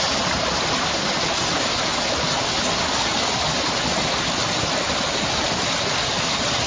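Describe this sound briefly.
Stream water flowing in a steady rush.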